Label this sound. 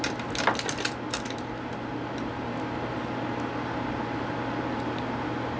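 clicks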